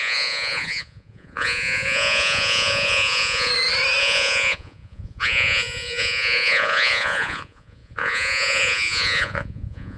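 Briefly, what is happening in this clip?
Warthog screaming in distress while a leopard pins it down and bites into its chest.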